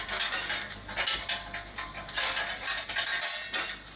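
Irregular metallic clicking and clattering of tools and bolts being worked into a machine's steel frame during assembly.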